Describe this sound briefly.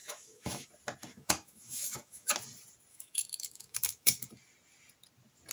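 Small metal clicks and light rattles of a 40 mm laminated steel padlock and lock-picking tools being handled, irregular and quiet.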